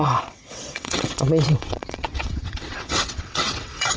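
Two short vocal exclamations, near the start and about one and a half seconds in, then a metal hand trowel scraping and crunching through dry soil and small stones in irregular crackly strokes.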